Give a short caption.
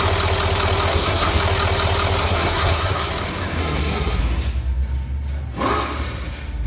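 L5P Duramax 6.6 L V8 turbodiesel idling steadily while the cylinder 4 injector connector, loose and fretted, is wiggled to try to bring out an intermittent misfire.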